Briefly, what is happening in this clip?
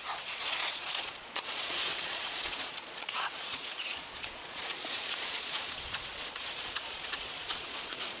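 A person eating roasted turkey with the hands: wet chewing and lip-smacking, heard as many irregular sharp clicks over a hiss of tearing meat.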